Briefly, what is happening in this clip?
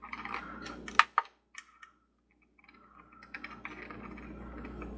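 A series of small, sharp clicks with handling noise as a light's brightness control is adjusted, over a steady low hum.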